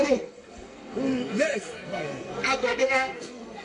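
Speech only: a man talking into a hand-held microphone, with chatter from a crowd around him.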